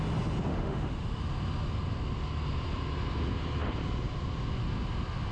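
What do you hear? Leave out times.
Small-displacement motorcycle engine running steadily under way, heard from the rider's own bike.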